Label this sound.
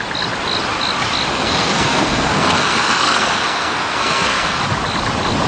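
ocean waves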